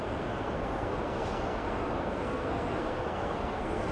porto airport - airport hall morning ambience
had to spent half the night at porto airport, more or less sleeping on a bench. sound of the almost empty hall at morning
Maia, Portugal, 17 October 2010